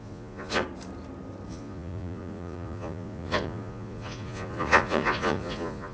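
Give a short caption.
Scattered light metal clicks and knocks as an electric-starter shift fork is worked by hand against the starter pinion and housing.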